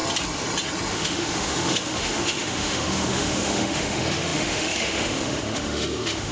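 Metal spatula scraping and tossing fried rice around a large aluminium wok in quick repeated strokes, over the steady rush of the gas burner beneath it.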